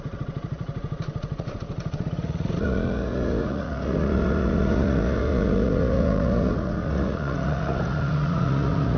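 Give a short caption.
Motorcycle engine idling.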